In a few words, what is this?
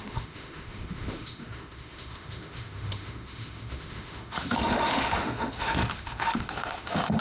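measuring cup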